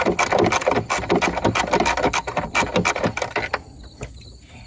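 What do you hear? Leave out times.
A 10 mm wrench clicking rapidly as it ratchets a small nut loose.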